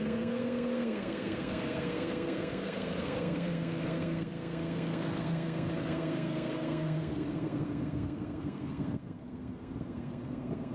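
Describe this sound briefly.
Mercury 150 outboard motor running at speed over rushing water and wind on the microphone.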